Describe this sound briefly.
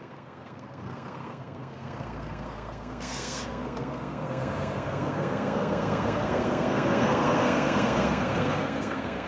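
Coach's diesel engine running as it manoeuvres, with the hiss of air brakes.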